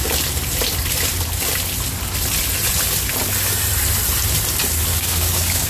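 Water from a garden hose running over a wet dog's coat and splashing into a plastic tub, a steady trickle.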